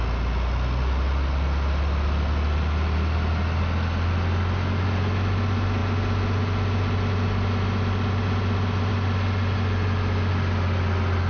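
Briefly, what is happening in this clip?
Farm tractor engine running hard under load while pulling a weight sled in a tractor pull.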